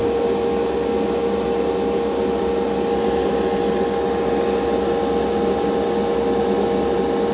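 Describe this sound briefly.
Hobby spray booth extractor fan running steadily.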